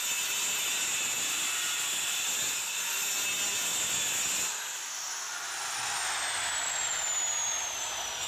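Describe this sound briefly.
Handheld electric circular cutter spinning up and cutting along the edge of a laminate-faced board, a steady high whine over the cutting noise.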